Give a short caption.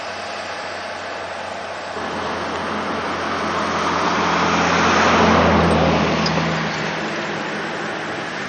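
Motor vehicles passing close by over steady background noise.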